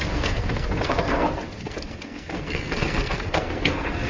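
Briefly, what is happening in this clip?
Full-suspension Orbea Wild e-mountain bike descending a steep trail: tyres rumbling over rough ground, with constant knocks and rattles from the bike and wind buffeting the microphone.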